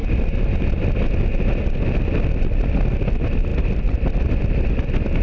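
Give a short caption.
Motorcycle riding at a steady cruising speed: a steady engine drone mixed with wind rushing over the microphone.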